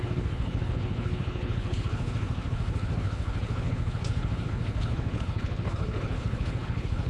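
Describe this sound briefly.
Motorcycle and scooter engines idling steadily in a fuel-pump queue.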